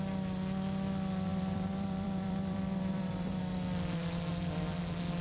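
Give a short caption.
Blade 350 QX quadcopter's four electric motors and propellers droning steadily, heard close up from the camera on board.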